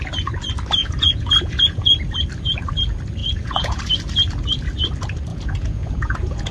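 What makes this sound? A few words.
duckling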